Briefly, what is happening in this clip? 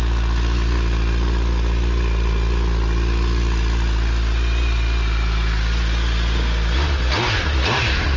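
Stock 2022 Suzuki Hayabusa's inline-four on its factory exhaust, idling steadily while still cold from a cold start.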